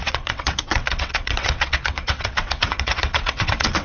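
Fast computer keyboard typing: a rapid, even run of key clicks, about ten a second, that starts and stops abruptly.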